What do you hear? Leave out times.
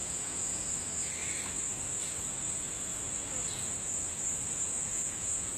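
Steady high-pitched insect drone, a chorus of crickets or similar insects.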